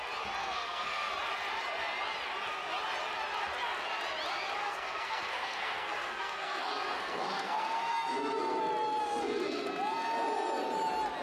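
Fight crowd cheering and shouting, a dense mass of overlapping voices throughout. From about seven and a half seconds in, long drawn-out shouts stand out above the crowd.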